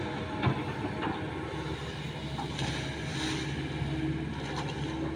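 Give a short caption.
Kobelco SK200 hydraulic excavator's diesel engine running steadily as it swings and lowers its arm and bucket into the muddy trench.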